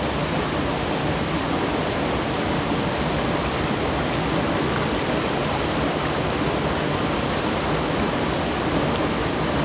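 Mountain valley stream, water running in a steady, even rush with no breaks.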